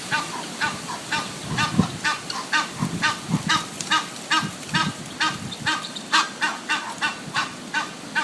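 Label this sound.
goose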